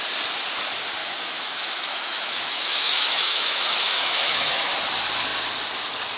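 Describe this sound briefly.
Heavy rain pouring down on a wet street, a steady hiss, while cars drive through the water on the road.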